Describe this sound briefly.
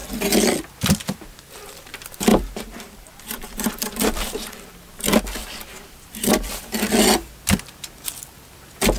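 Knife cutting bait fish on a wooden cutting board: irregular sharp knocks of the blade hitting the board.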